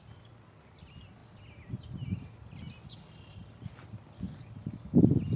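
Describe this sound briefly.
Shovel blade chopping into soft wet ground around a clump of tall fescue: a few dull thuds.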